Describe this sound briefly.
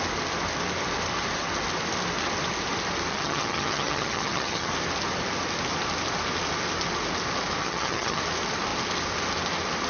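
Heavy rain falling, a loud, steady, even hiss with no let-up.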